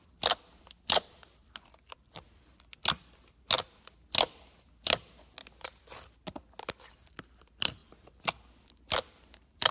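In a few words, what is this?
slime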